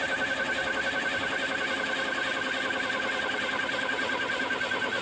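Starter cranking the Ford 232 V6 steadily in an even, rapid rhythm, the engine turning over without firing on its freshly rebuilt 2150 carburetor.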